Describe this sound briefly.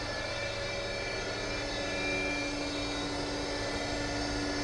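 Emcoturn 140 CNC lathe running a program in the air, its axes driven by DMM DYN4 AC servos.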